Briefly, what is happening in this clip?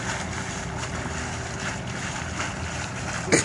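Wind rumbling on the microphone over lakeside ambience, with faint splashing from a swimmer's front-crawl arm strokes.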